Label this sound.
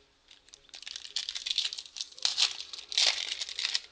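card pack wrapper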